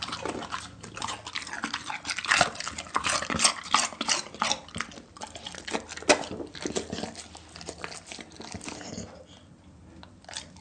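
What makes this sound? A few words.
dog chewing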